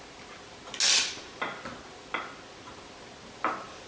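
Handling noise as a rubber boot and a wooden board are shifted about on a stone countertop: five short knocks and scuffs, the loudest a brief brushing scuff about a second in.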